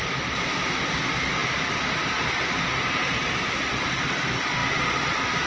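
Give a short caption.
Steady outdoor ambient noise: an even, unbroken wash with no distinct events.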